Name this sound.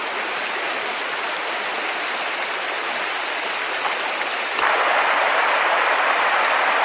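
stream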